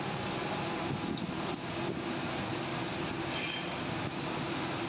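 A puri deep-frying in a kadai of hot oil: a loud, steady sizzle with fine crackling, over the kitchen's constant background roar.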